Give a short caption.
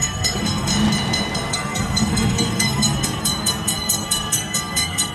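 Railroad crossing signal bell ringing in fast, even strokes while the crossing is active.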